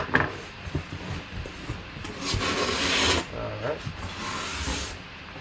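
Cardboard box being opened by hand: a couple of sharp knocks, then the cardboard flaps rubbing and scraping open, with a long rasp about two seconds in and a shorter one a second later.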